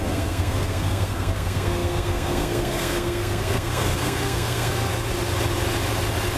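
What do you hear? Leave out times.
1960 Porsche 356 B's air-cooled flat-four engine accelerating up through the gears.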